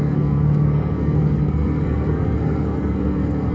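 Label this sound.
bus engine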